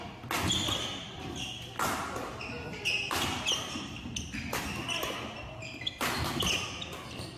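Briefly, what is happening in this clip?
Badminton rackets striking a shuttlecock in fast doubles rallies: sharp, irregular hits with footfalls, ringing in a large reverberant hall.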